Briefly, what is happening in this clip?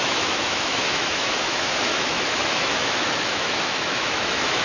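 Storm waves breaking continuously on a lakeshore in gale-force wind: a steady, unbroken rush of surf and wind.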